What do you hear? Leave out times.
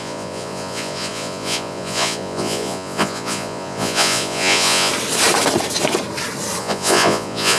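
Paper booklets and a document wallet being handled: pages flipping and sliding.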